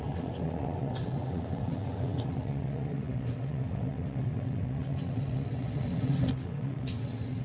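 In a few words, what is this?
spray paint can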